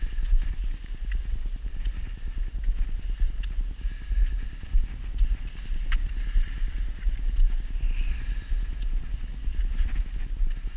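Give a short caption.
Footsteps crunching on packed snow at a walking pace, with a continuous low rumble on the camera microphone.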